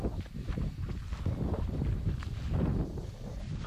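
Wind buffeting the microphone with a heavy, uneven rumble, and scattered footsteps through dry grass.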